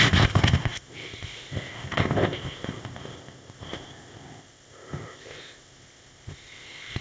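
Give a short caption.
Close handling noise around a plastic reptile tub: rustling and scraping with a few sharp knocks and clicks.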